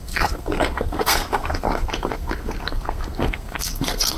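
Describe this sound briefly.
A person eating marinated raw shrimp: sucking the meat out of the shells and chewing, a dense run of wet clicks and crunches.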